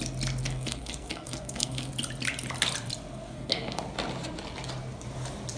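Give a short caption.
Water poured from a plastic bottle into a shallow plastic tub, splashing onto a phone lying in it.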